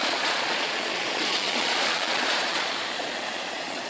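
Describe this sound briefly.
Small sea waves breaking and washing up on a sandy shore.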